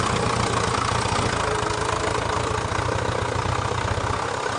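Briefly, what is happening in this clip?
A tractor engine runs under load as its front-loader grapple handles a heavy split log.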